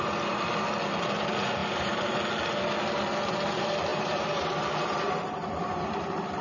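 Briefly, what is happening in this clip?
Mattress tape edging machine's 300 UB looper sewing head stitching binding tape onto a mattress edge.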